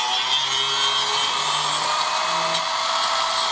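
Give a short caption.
Angle grinder with a cut-off wheel cutting through a rusty steel boat-trailer beam.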